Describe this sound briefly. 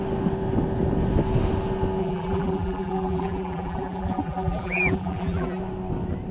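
Outboard motor of a mini speed boat running steadily at full speed, with wind on the microphone and water noise.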